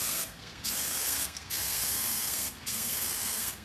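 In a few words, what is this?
spray can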